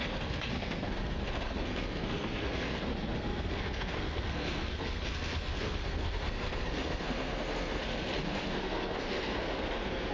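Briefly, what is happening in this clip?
Freight cars of a long mixed freight train rolling past close by: a steady rumble of steel wheels on the rails, with clattering and clacking as the wheels pass over the rail joints.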